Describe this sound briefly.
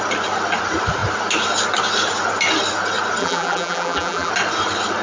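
A spatula stirring whole spices (coriander seeds, cumin, fennel, dried red chillies) dry-roasting in a nonstick wok: light scraping, with a few sharp, irregular clicks of the spatula and seeds against the pan over a steady faint hiss.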